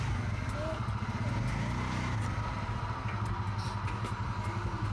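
A motor engine running with a steady low rumble, with a few faint light clicks over it.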